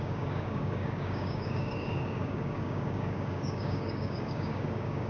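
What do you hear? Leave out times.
Steady low rumble of distant traffic.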